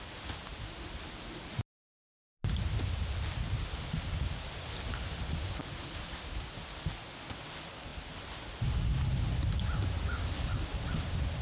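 Steady, high-pitched, pulsing trill of an outdoor insect chorus, under a low rumble on the microphone that grows louder about eight and a half seconds in. The sound drops out completely for under a second about one and a half seconds in.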